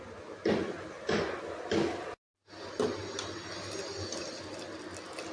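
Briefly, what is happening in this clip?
A metal ladle knocking and scraping against a metal cooking pot while scooping parboiled basmati rice out of its water.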